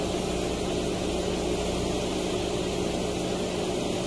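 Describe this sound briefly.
A steady machine hum with an even hiss, unchanging throughout.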